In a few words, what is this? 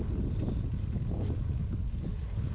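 wind noise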